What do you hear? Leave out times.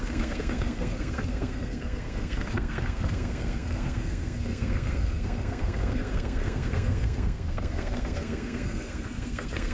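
An aluminium hardtail mountain bike being ridden fast down a trail: wind rushing over the microphone with a steady low rumble, mixed with tyres rolling over dirt and the bike rattling.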